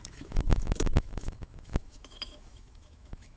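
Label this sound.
knife scraping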